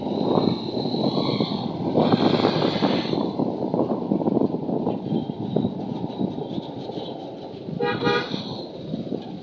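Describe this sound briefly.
Street traffic heard from a moving two-wheeler: steady engine and road rumble with wind on the microphone.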